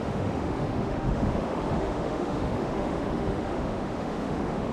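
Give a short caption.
Steady rush of sea surf washing against the shore rocks, with some wind noise on the microphone.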